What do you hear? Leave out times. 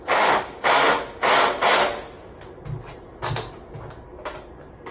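Screws being driven through the bike wall bracket into the wall, heard as short rasping bursts: a run of about six.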